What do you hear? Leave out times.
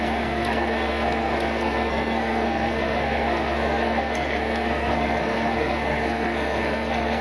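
Tow truck engine running steadily to drive its winch as it slowly pulls an overturned pickup up an embankment. It is an even, unchanging hum with a fixed pitch.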